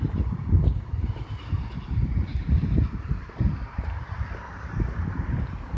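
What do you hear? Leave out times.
Wind buffeting a phone's microphone outdoors, a low rumble that surges and drops in uneven gusts.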